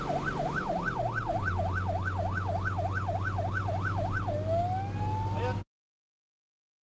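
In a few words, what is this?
fire truck siren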